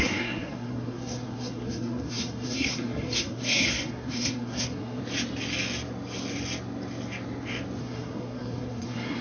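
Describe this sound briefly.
Rockwell 6S safety razor with a Gillette Permasharp blade scraping through lathered stubble in many short, crisp strokes, over a steady low hum.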